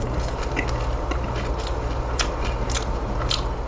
Sound effects > Human sounds and actions
FOODEat-Blue Snowball Microphone Kettle Corn Nicholas Judy TDC
Eating kettle corn.
eat, human, Blue-brand, Blue-Snowball, kettle-corn, foley